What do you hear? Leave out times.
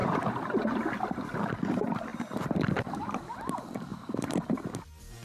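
Pool water churning and bubbling, heard through a camera microphone submerged in the pool.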